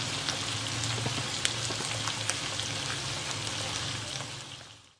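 Chicken strips sizzling in garlic butter in a frying pan: a steady crackle with scattered small pops over a low hum, fading out near the end.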